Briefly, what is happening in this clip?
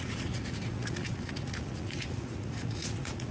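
A small Altoids mint tin full of metal driver bits being shaken. The bits are padded with neoprene foam and clamped shut, so there is no rattle, only faint scattered clicks and handling scratches.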